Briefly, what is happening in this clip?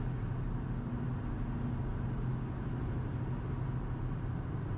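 2024 Audi A3 Sportback's 1.5 TFSI four-cylinder turbo petrol engine running steadily on the move, its low hum blended with tyre and road rumble.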